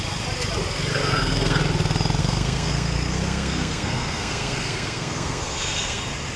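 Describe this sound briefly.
Night street traffic of auto rickshaws and motor scooters.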